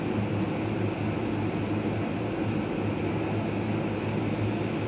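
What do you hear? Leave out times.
Steady rail-station background noise while a train approaches in the distance.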